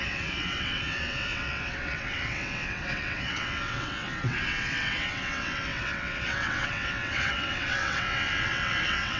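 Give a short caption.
Cordless electric pet clippers buzzing steadily as they cut through a dog's long white coat, the buzz changing a little in strength at times.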